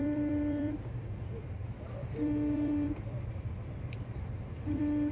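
A car horn honking three times in stop-and-go traffic: a held blast of about a second, a shorter one near the middle and a brief one near the end, all on one steady pitch, over the low rumble of idling traffic.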